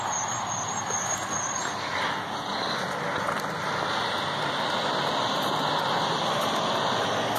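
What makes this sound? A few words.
traffic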